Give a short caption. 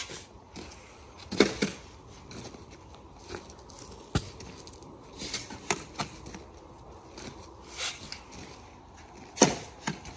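Sand being spread and worked smooth by hand and shovel for a paver bedding layer: irregular short scraping rasps, a few of them louder.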